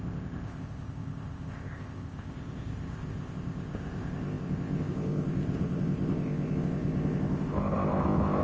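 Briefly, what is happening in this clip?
Vehicle engines accelerating, the pitch rising in several steps.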